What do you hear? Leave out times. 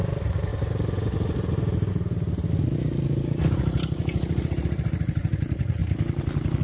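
Small 100cc single-cylinder motorcycle engines (a Honda Ape100 and an SL100) running as the bikes ride along, a steady low engine sound.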